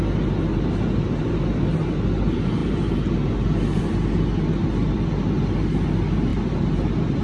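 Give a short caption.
Steady low rumble with no distinct events, even in level throughout.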